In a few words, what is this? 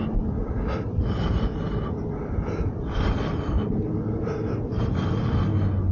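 breathing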